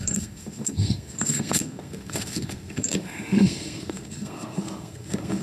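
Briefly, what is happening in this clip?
Brass plumbing fittings being handled as a compression nut is started by hand onto a manifold.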